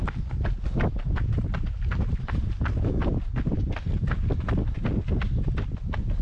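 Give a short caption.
Running footsteps on a gravel dirt track.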